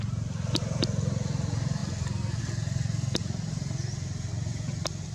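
A motor vehicle engine running steadily nearby, a low rumble, with a few sharp clicks scattered through it.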